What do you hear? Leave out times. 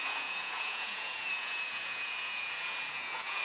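Handheld electric polisher with a buffing pad, running with a steady high whine as it polishes a wooden interior trim panel.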